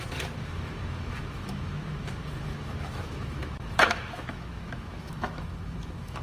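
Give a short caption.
Gummy candies being dropped and pushed into a plastic sectioned serving tray by a gloved hand: scattered soft clicks, taps and scrapes.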